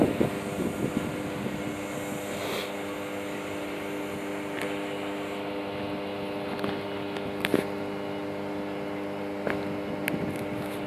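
Hyundai Rotem HRCS2 electric train giving off a steady multi-tone electrical hum, with a few sharp clicks along the way. A brief louder rustle comes at the very start.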